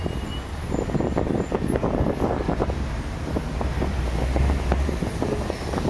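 Wind buffeting the microphone outdoors. It gives a heavy low rumble with uneven gusty crackle that swells and eases.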